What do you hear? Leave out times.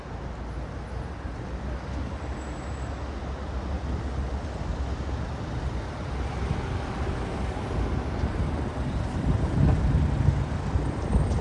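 City road traffic: a steady rumble of cars on the street that grows louder.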